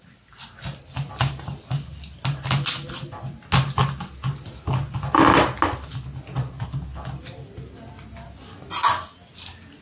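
Soft handling sounds of pizza dough being pressed by hand into a round metal baking pan: small scattered knocks and scrapes of the pan, with one short louder sound about halfway through.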